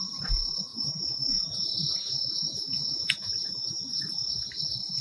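Bell crickets (suzumushi) chirring steadily and faintly in the night, a continuous high-pitched ringing trill.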